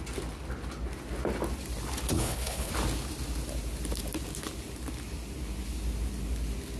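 Tissue paper rustling and crinkling while small cardboard gift boxes are handled, with scattered light taps and clicks; the two sharpest come about one and two seconds in.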